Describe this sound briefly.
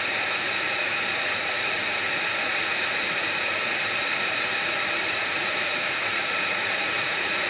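Jet turbine running steadily at idle: a high-pitched whine of several steady tones over a loud rushing hiss.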